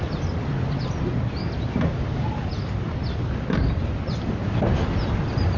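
Toyota Kijang's rear side door shut with a heavy thump a little before three and a half seconds in, with lighter clunks about one and a half seconds in and about four and a half seconds in. Small birds chirp in the background.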